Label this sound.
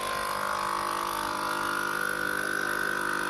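coffee machine pump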